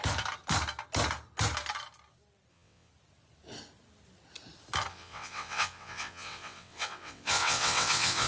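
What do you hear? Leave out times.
Screwdriver knocking and prying at a small red toy car: bursts of quick, hard clicking taps.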